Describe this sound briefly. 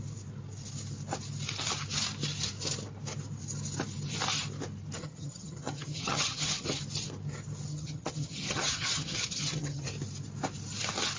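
Hands squeezing, crumbling and raking through loose baking soda powder, making soft crunchy, squeaky scrunches in short repeated bursts, with an occasional sharper click.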